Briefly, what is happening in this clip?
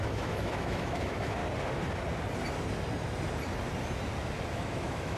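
Freight train of autorack cars rolling past: a steady rumble of steel wheels on rail.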